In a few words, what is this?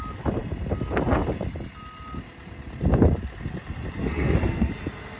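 excavator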